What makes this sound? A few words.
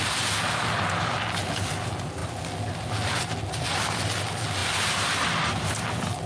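sponge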